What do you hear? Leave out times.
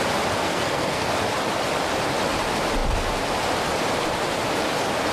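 Steady rushing of a creek's flowing water.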